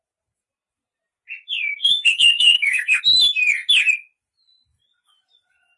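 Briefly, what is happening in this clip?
Oriental magpie-robin singing.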